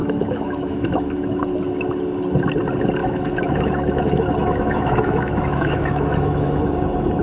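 Underwater sound picked up by a diving camera: a wash of water noise with scattered crackling clicks over a steady low hum.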